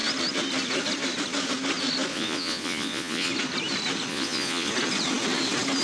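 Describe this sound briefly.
Narrow-gauge steam train.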